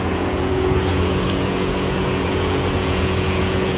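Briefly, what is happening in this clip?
Steady low mechanical hum with a held pitch, like a household appliance or fan running, with a couple of faint clicks.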